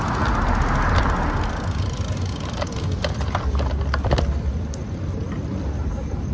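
Riding a bicycle on a wet city street: a hiss of tyres on wet pavement that fades out about one and a half seconds in, then a few sharp clicks and rattles, over a steady low rumble of wind on the microphone.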